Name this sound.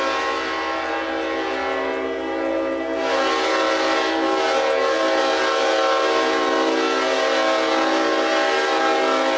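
train horn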